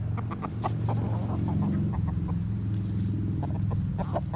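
Chickens clucking in short, quick notes, over a steady low hum.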